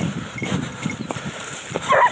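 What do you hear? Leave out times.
A scenthound on a tracking lead giving tongue while working the trail of wild boar.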